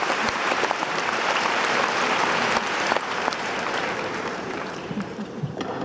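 Large audience applauding. The applause is dense at first and dies away over the last few seconds.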